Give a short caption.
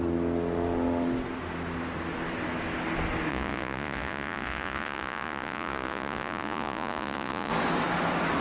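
Road traffic on a multi-lane city road.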